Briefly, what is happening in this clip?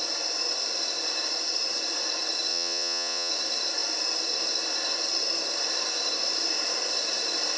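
Steady static-like hiss with a few faint steady tones in it, at an even level throughout.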